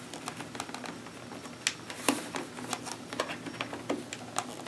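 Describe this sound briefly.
Hands handling a motorcycle helmet's padded neck roll and lining as it is fitted back in: scattered light clicks, scratches and fabric rustling, with a few sharper clicks, over a steady low hum.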